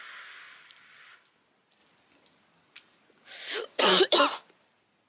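A long breathy exhale, then a short fit of harsh coughing about three and a half seconds in, muffled into a coat sleeve: a smoker's cough after drawing on a glass pipe.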